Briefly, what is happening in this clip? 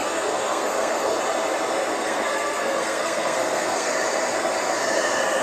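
Handheld blow dryer running steadily on a layer of wig glue to dry it.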